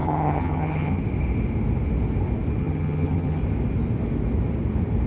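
Hokuriku Shinkansen train running at speed, heard from inside the passenger cabin: a steady, loud rumble of wheels, track and air. A faint high steady tone joins in about half a second in.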